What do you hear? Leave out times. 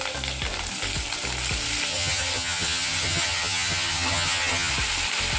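Cut onions, tomatoes, garlic and green chillies sizzling steadily in hot oil in a pan, with a spoon clicking and scraping as they are tipped in and stirred.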